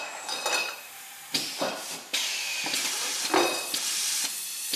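Meheen bottle filler blowing CO2 through its filling heads to purge the bottles, the blowout stage of its auto-clean cycle: a loud hiss of gas that comes in surges, swelling again about one and a half and two and a half seconds in, then holding steady.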